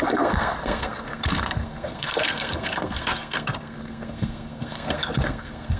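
A large hooked musky thrashing at the side of the boat: water splashing in several bursts, mixed with sharp knocks, over a faint steady low hum.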